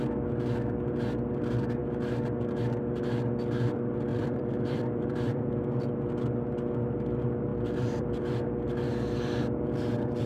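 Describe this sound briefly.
Brastemp BWK12 top-load washing machine in its spin cycle: the basket spinning at speed, with a steady motor hum and a fast, evenly repeating swish over it.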